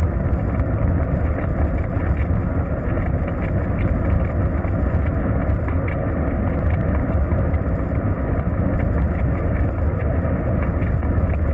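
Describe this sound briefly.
Wind buffeting the microphone of a bicycle-mounted GoPro camera while riding, a steady loud low rumble that sounds muffled, with little treble.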